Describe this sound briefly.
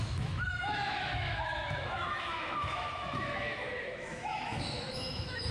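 Volleyball being hit and bouncing on a wooden gym floor: repeated sharp thumps at irregular intervals, echoing in a large hall, over the chatter of players.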